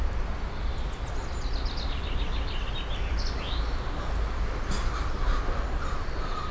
Niederaußem, Auenheim - alongside power plant
slow walk alongside the Niederaußem power station, ambience, plant hum, almost no people or cars on this tuesday morning.
(tech: SD702, DPA4060)